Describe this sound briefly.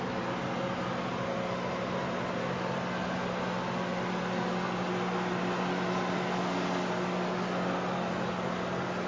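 Steady mechanical hum: one low drone with a fainter higher tone over an even hiss of moving air, unchanging throughout.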